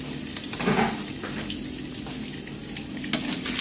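Hot cooking oil sizzling and crackling in a kadai, with one brief louder moment about a second in.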